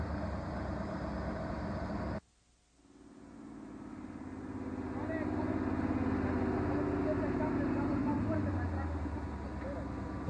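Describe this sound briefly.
Engine of a lifted 4x4 off-roader on big mud tires running and revving off-road in mud, its pitch rising and falling in repeated swells.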